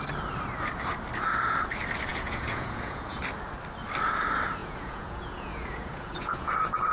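Aerosol carburetor cleaner sprayed in short bursts through a thin extension straw into the passages of an outboard carburetor. There are about three bursts, and the longest and loudest comes near the end.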